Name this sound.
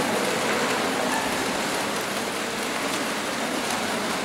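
applause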